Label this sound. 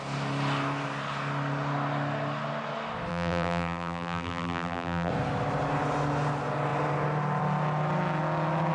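race car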